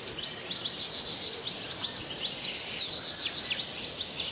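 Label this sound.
bird ambience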